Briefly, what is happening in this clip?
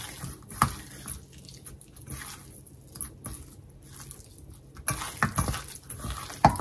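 Hands kneading raw chicken breast pieces in a stainless steel bowl: faint, irregular wet squishing and rubbing.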